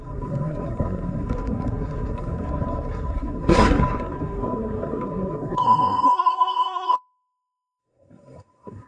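Loud, steady rushing noise of a vehicle crash, with one violent impact about three and a half seconds in. It is followed by a loud, steady high beep lasting over a second, then the sound cuts off suddenly.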